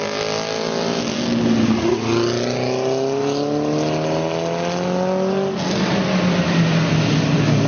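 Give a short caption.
Vintage racing motorcycles passing one after another through a bend. Each engine's pitch rises and falls as it revs and goes by, and several bikes follow in succession.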